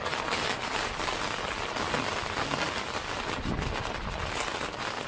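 Steady rain falling, many small drops striking surfaces in an even hiss.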